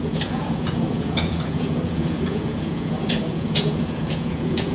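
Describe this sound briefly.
A dog's nails tapping on the floor.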